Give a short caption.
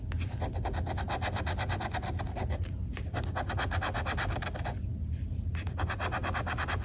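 A flat metal scratcher tool scraping the latex coating off a lottery scratch-off ticket in rapid back-and-forth strokes.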